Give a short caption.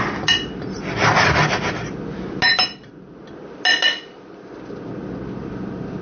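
Metal fork stirring seasoning into almond flour in a ceramic pie dish: repeated gritty scraping swishes.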